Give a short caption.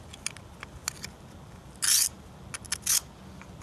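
Router bit being honed by hand on a credit-card-size DMT diamond whetstone: short, scratchy metal-on-diamond strokes.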